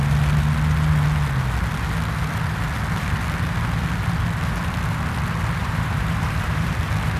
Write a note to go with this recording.
The Poplars High Street Duke’s Moor Town Moor, The stream is full, jackdaws and crows walk the sodden moor, A flock of black-headed gulls, loafs by a large puddle, they lift and drift off as I approach, A mistle thrush flies off, low, then lifts into a tree, Starlings sit, chatter, and preen, in a short break in the rain, There is enough traffic, to make a constant noise, three 10.00 busses, each empty